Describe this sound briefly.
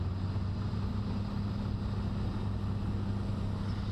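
Heavy diesel earthmoving machinery running steadily.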